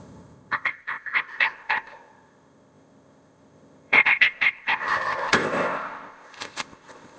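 Wild turkey gobbler gobbling twice: a rapid rattling gobble about half a second in and a louder one about four seconds in. A sharp snap follows near the end of the second gobble.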